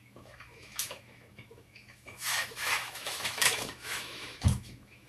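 Clear plastic cookie wrapper crinkling and rustling in the hands for about two seconds, starting a little before halfway. It is followed by a soft thump.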